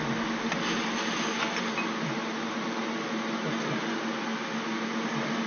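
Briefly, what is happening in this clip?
A steady mechanical hum runs under faint clicks and knocks as a brake caliper and pads are worked into place over a disc rotor.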